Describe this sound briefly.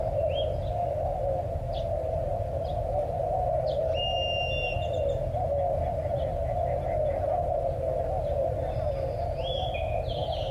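Outdoor ambience: a steady hum holds throughout, while birds chirp now and then.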